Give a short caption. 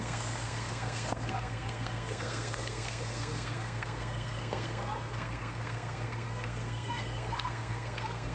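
Fire apparatus engine and pump running steadily with a constant low hum, while water is sprayed from an aerial ladder onto a burning farmhouse; voices talk in the background.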